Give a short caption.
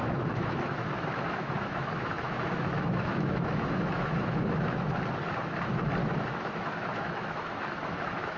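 Steady rain pattering throughout.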